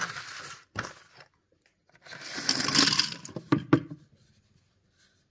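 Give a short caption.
Torn cardboard sleeve of a Nespresso capsule pack being handled.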